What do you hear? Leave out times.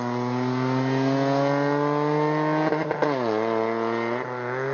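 Small rally hatchback's engine at high revs, the pitch slowly climbing as it pulls.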